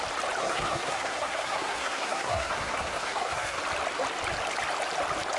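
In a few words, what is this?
stream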